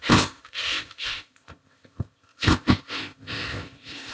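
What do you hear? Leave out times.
Cordless electric screwdriver running in short bursts as it backs out the screws on an RC car.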